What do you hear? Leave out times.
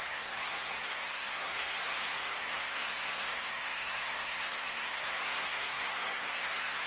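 Steady heavy rain falling on wet grass and muddy ground, splashing into puddles.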